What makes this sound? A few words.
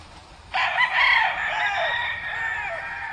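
rooster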